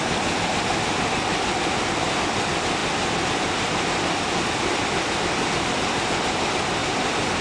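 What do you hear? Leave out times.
Picanol weaving loom running at speed: a loud, dense, steady machine noise that does not change.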